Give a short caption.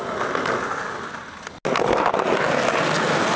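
Skateboard wheels rolling over concrete and asphalt in a steady rough rumble, with sharp clacks of the board popping and landing.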